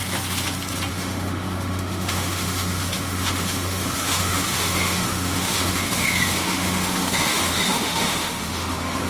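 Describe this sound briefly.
Vandaele Forestmaster forestry mulcher, PTO-driven by a 50 hp compact tractor, shredding brush and saplings: continuous crunching and crackling of wood being pulverised, over the tractor engine's steady drone.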